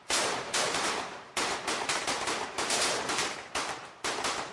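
Irregular small-arms gunfire from blank-firing reenactment rifles and machine guns, about two shots a second, each shot sharp with an echoing tail.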